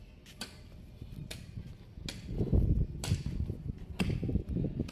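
Pickaxe striking hard, stony garden soil about once a second, each blow a sharp knock followed by the dull thud of earth breaking loose.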